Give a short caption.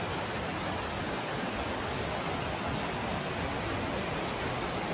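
Wide river rapids and low falls rushing over rock ledges.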